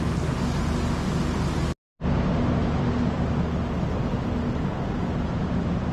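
Steady hiss of heavy rain over the low, steady hum of the Rajdhani Express's air-conditioned coaches. The sound cuts out completely for a moment about two seconds in.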